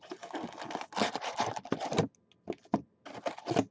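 Trading-card packs rustling and scraping against their cardboard box as they are handled and pulled out, in several short stretches, loudest a little over half a second in.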